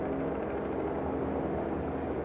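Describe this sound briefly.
A steady engine drone holding several pitches at once.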